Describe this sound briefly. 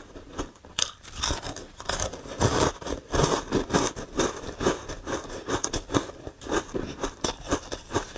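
Frosty foam-textured ice being bitten and chewed: dense crunching with many quick, sharp crackles and snaps as the ice breaks up.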